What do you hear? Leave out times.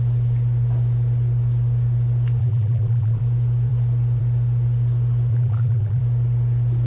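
A steady low hum at one unchanging pitch.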